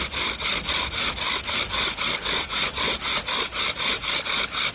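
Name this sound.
fire drill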